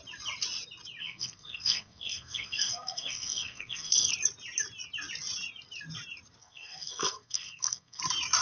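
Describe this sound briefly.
Rapid, scratchy scraping as small catfish, rubbed in ash, are scraped clean against a fixed boti blade.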